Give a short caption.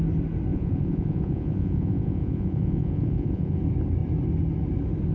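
Cabin noise inside an Airbus A321-212 on the ground before takeoff, its CFM56 turbofans at idle: a steady low rumble with a constant hum.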